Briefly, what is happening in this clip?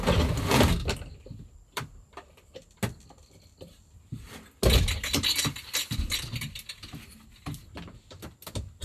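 Knocks, taps and scraping of wood and fittings as a wooden-framed panel is handled and set into a camper's side-window frame. The sounds come in several short bursts with quiet gaps between, in a small wooden room.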